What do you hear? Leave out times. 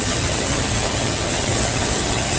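Large band sawmill running steadily with a deep, even hum while a trembesi log is sawn through.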